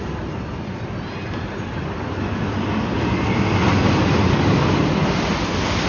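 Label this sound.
roller coaster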